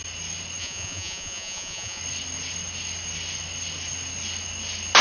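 Crickets chirring steadily at night. Near the end comes a single loud shot from a Smith & Wesson 438 snub-nosed .38 Special revolver, echoing and dying away in a closed garage.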